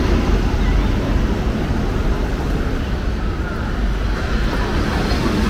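Steady city street ambience: a low, even rumble of traffic.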